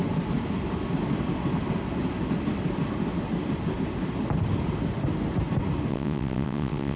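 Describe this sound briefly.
An aerial fireworks barrage.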